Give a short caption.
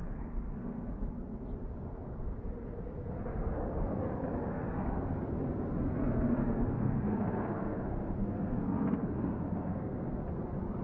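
F-35B Lightning II's single F135 jet engine: a steady, noisy rumble that grows gradually louder as the jet comes closer.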